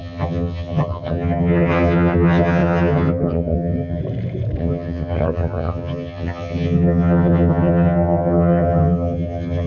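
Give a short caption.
A scuba diver breathing through a regulator underwater, heard through the camera housing.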